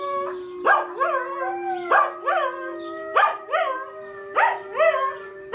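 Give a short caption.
Pembroke Welsh corgi howling along to sounds played from a laptop's speakers: a long held, wavering howl.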